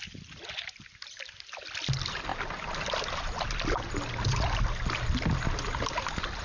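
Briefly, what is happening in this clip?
Water dripping and trickling off a double-bladed paddle and lapping at the hull of an Old Town Next solo canoe as it is paddled along.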